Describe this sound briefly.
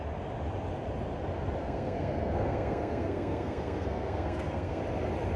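Wind blowing on the microphone.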